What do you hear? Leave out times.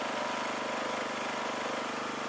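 Small 5 hp gasoline engine on a Duerr 35-ton log splitter running steadily and driving its two-stage hydraulic pump.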